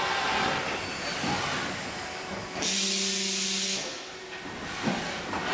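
A loud burst of hissing air, about a second long, a little past the middle, with a low steady hum inside it. Under it runs a steady whir of shop machinery.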